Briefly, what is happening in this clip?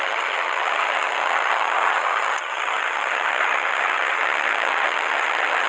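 Surf breaking and washing up the beach close by: a steady rushing of waves that swells and eases as each wave comes in.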